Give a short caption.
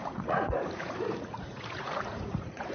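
Floodwater sloshing with a few sharp splashes, as someone wades through a flooded street.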